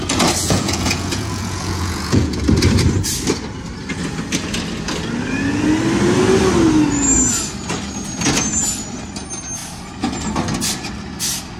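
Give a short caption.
Automated side-loader garbage truck working: its diesel engine revs up and back down as the hydraulic arm lifts and dumps wheeled carts, with repeated knocks and clanks as the carts are shaken out and set down, and air-brake hisses as it moves between stops.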